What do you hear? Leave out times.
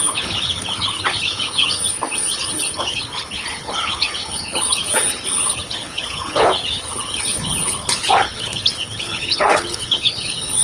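Young chicks peeping continuously in rapid, high chirps, with a few lower, louder short calls now and then.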